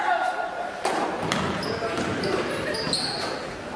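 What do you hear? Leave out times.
Basketball game in a gym: the ball bouncing on the hardwood floor amid shouting voices of players and spectators, all echoing in the hall.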